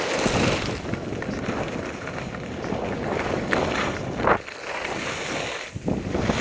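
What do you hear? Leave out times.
Wind buffeting an action camera's microphone while skis hiss and scrape over packed snow, the noise rising and falling through the turns.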